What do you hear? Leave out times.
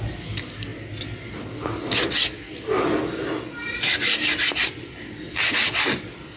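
Kitchen knife sawing through raw fish fillet against a plastic cutting board, in short runs of quick scraping strokes with pauses between them.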